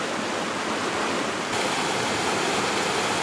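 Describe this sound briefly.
Shallow rocky stream rushing over small cascades and a little waterfall: a loud, steady rush of water, its tone shifting abruptly a few times.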